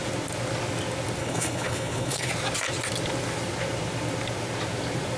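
Cardstock handled by hand: a few short paper rustles and light taps, the loudest a little after halfway, over a faint steady hum.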